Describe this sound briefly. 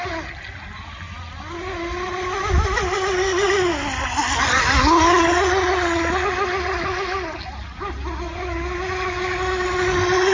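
Joysway Magic Vee RC mini boat's 5600kv brushless motor on a 3S LiPo, whining at a steady high pitch as the boat runs at speed. The whine drops away briefly several times as the throttle is eased and comes straight back.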